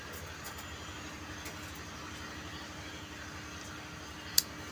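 Steady low background rumble with a faint constant hum, and one sharp click about four and a half seconds in.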